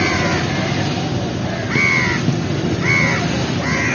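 Crows cawing: four short, harsh caws at uneven intervals, over a steady low background rumble.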